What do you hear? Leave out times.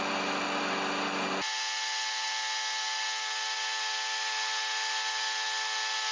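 Briggs & Stratton Quantum flathead engine on a Sears push mower running just after being started.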